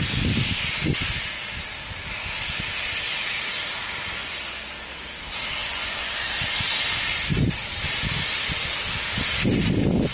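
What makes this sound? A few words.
steam locomotive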